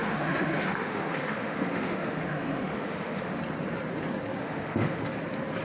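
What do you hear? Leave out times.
A Range Rover drives slowly past and pulls up, over steady outdoor background noise with low voices.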